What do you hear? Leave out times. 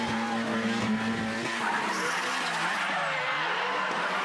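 Drift car engine revving hard inside the cabin.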